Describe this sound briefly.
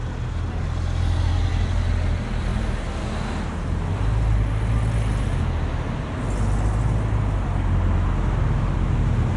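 Road traffic close by: vehicle engines running.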